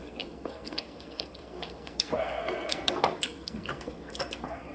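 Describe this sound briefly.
Instant ramen noodles being slurped.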